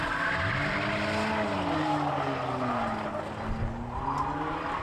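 Compact coupe's engine revving up and down as it spins donuts, its tyres spinning on the asphalt and throwing smoke. The engine pitch climbs about a second in, drops through the middle and climbs again near the end.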